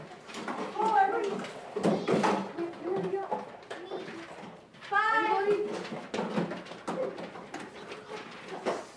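Children's voices calling out over one another in a classroom, loudest about a second in and again about five seconds in, with papers rustling between them.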